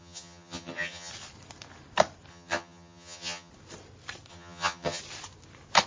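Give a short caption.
White-and-blue slime being stretched, poked and pressed by hand, giving off irregular sharp pops and crackles as its sticky surface pulls and breaks.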